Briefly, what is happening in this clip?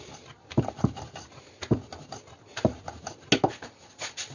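Wooden rolling pin rolling out puri dough on a round wooden board: irregular light taps, knocks and rubbing of pin against board.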